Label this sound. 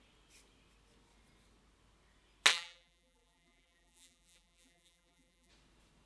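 hand slap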